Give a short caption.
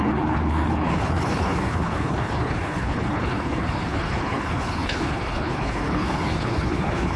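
Steady low outdoor rumble with no clear single source.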